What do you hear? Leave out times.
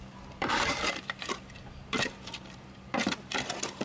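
Bamboo poles knocking and clattering against each other as they are handled: several sharp knocks and short clattering bursts.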